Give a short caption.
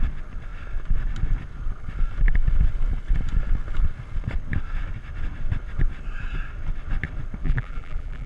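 Framed Alaskan fat-tire mountain bike riding over a dirt singletrack: a low rumble of tyres and motion that rises and falls, with frequent clicks, knocks and rattles as the bike jolts over bumps.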